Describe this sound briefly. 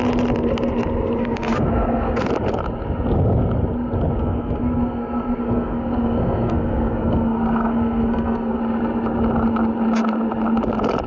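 Electric bike under way on pavement: a steady motor whine over wind and tyre rumble, with short rattles from the loosely held handlebar camera.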